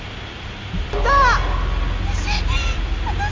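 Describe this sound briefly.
Anime film dialogue playing.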